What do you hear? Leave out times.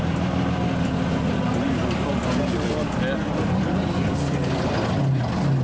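A vintage bus engine runs steadily.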